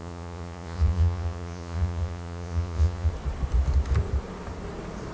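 Keystrokes on a computer keyboard as a formula is typed: scattered clicks and soft thumps, busiest from about half a second in and again around the middle. A steady low buzz runs underneath.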